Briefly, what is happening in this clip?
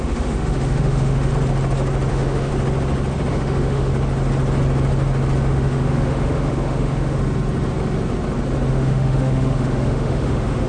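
Light tour helicopter's engine and rotor noise heard from inside the cabin in flight.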